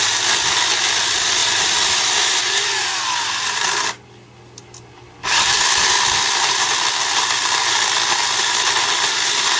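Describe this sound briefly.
Harbor Freight Portland 14-inch corded electric chainsaw running and cutting through a dead peach tree log, its motor pitch dipping under load.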